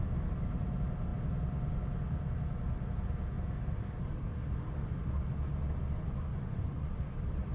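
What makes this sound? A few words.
truck engine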